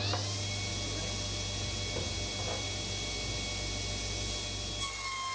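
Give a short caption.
Table saw starting up with a rising whine and settling to a steady running pitch.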